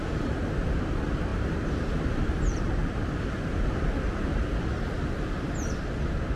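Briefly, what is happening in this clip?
Steady outdoor background rumble and hiss, with a few faint, brief high bird chirps now and then.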